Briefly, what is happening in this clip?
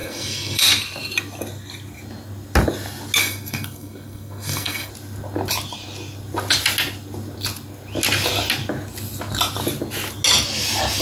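Cutlery and dishes clinking now and then during a meal, with chewing and mouth sounds in between. The clinks are scattered and sharp, a few much louder than the rest, over a steady low hum.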